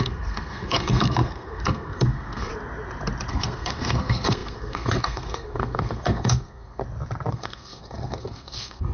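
Plastic door-mirror cover of a 2003 VW Polo being pressed and snapped onto the mirror housing: a scattering of sharp plastic clicks and taps, with a few louder snaps past the middle.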